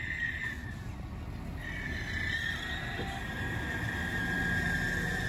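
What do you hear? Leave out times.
Passenger train running through the station on overhead-wired track.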